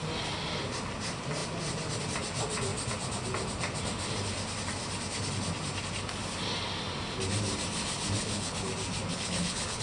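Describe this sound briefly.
Stick of charcoal rubbing and scratching on drawing paper in repeated shading strokes.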